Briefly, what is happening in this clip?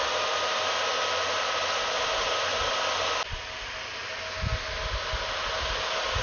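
Four cooling fans on a water-cooling radiator running steadily: an even rush of air with a steady whine, from the outdoor heat exchanger that dumps the Peltier elements' heat from the water loop. A few short low thumps come and go.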